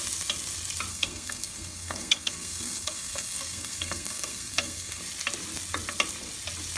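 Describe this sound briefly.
Sliced onions sizzling in hot ghee in a pressure cooker, with a wooden spoon stirring and scraping the pot and making scattered sharp clicks.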